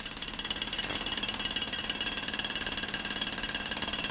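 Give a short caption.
Pneumatic breaker (jackhammer) hammering steadily into the roadway.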